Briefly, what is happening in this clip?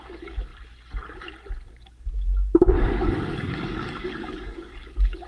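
Splashing, rushing and bubbling heard from underwater as people plunge into the water, with three big entries.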